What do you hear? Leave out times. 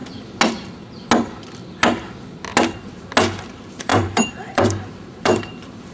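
Adze chopping into the green wood of a dugout canoe hull as it is hollowed out.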